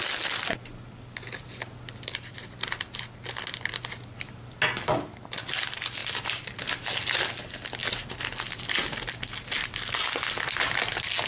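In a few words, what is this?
card pack wrapper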